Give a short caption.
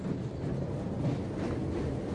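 Small amusement-park roller coaster train running along its track, with wheels rattling and rumbling steadily.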